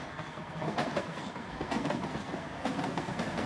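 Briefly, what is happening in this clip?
Alstom Citadis Dualis tram-train passing on curved track, its wheels clicking over rail joints and points.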